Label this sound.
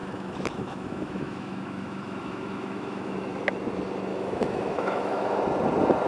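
model airplane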